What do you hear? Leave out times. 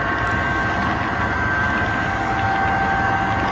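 Model RoadRailer train rolling slowly past on layout track: a steady rolling rumble and hiss with faint thin whines in it.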